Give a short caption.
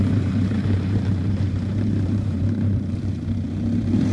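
The DLE-120 twin-cylinder two-stroke gas engine of a large RC Edge 540 aerobatic plane running at low throttle as the plane taxis, growing louder as it comes closer.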